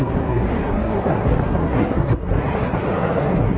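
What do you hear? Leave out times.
Steady wind buffeting the microphone of a camera on a moving motorcycle, over the bike's road noise.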